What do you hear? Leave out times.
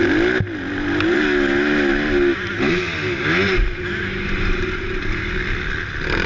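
Motocross bike engine heard from an onboard camera, revving up and dropping back again and again as the rider accelerates and shifts around the track.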